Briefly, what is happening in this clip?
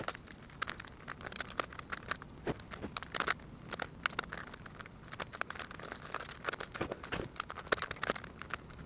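A plastic Megaminx puzzle being turned by hand: its faces are twisted in a quick, irregular run of clicks and scraping.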